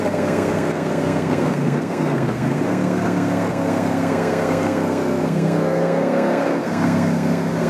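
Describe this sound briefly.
Aluminum Cobra roadster's V8 engine pulling hard at speed, its pitch rising.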